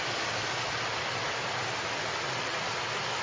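Steady rushing of a waterfall: an even, unbroken hiss.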